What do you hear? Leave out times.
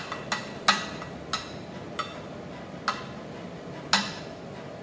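Plastic serving spoons clinking against a ceramic plate as salad is scooped and arranged.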